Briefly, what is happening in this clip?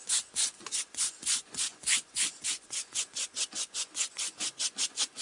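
Quick back-and-forth scrubbing strokes of a hand-held pet-hair brush on carpet, lifting cat hair stuck in the pile.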